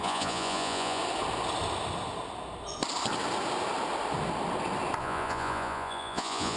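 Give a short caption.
A racquetball rally: a few sharp cracks of the ball struck by racquets and rebounding off the court walls.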